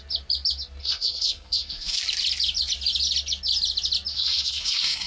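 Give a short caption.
Young Serama bantam chicks peeping continuously, many rapid high-pitched peeps overlapping.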